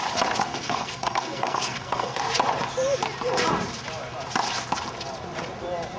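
A handball rally: a rubber ball slapped by hand, smacking off a concrete wall and bouncing on the court. It makes a quick series of sharp slaps that thins out after about three seconds as the point ends.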